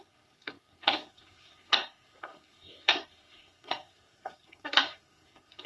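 A utensil clicking and scraping against the pan while it stirs a thick yogurt, tomato and winter melon mixture. The sharp knocks come about once a second, with softer scrapes between them.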